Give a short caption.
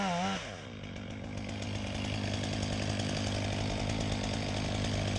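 Chainsaw cutting in several long stretches over a steady engine drone.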